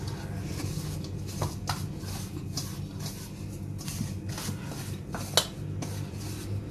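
Fingers mixing dry semolina and spice powder in a stainless-steel bowl: repeated gritty scraping strokes of grains against the steel, with one sharp click a little past five seconds in.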